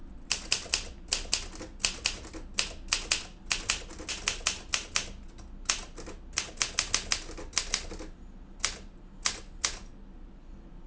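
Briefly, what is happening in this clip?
1962 Olympia SM7 manual typewriter being typed on.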